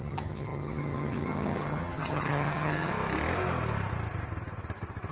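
Honda motorcycle engine running close to its chrome exhaust, rising in level over the first few seconds as it is revved, then settling into a fast, even putter of exhaust pulses; it cuts off suddenly at the end.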